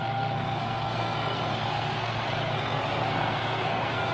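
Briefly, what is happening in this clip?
Tractor engine running steadily under load, driving a straw reaper (tudi machine) that cuts and chops the stubble into straw and blows it into a trolley; a steady mechanical drone.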